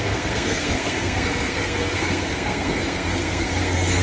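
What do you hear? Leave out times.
Four Class 66 diesel-electric freight locomotives working in multiple, their diesel engines running as they pass.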